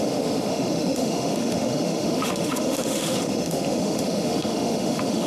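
Kitchen knife slicing a cucumber on a wooden cutting board: a few light clicks and taps of the blade meeting the board, most of them about two and a half seconds in, over a steady low rushing background.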